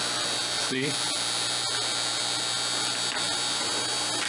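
Steady electrical hum with a faint high whine, broken by a few faint ticks. A brief murmured voice comes about half a second in.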